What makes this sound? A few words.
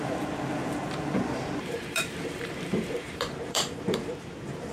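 kitchenware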